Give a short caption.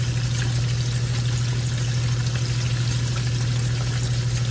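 A steady low hum with an even faint hiss over it, and a few faint clicks as a knife slices small hot peppers held in the hand.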